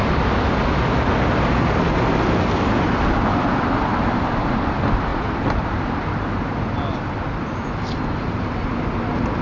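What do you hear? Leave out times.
Busy city street traffic: engines and tyres of passing cars and buses.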